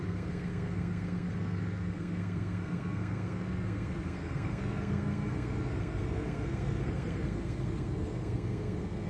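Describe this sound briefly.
Cabin sound of a LiAZ-5292.21 city bus under way.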